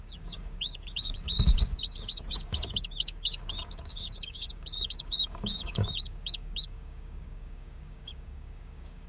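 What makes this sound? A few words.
chick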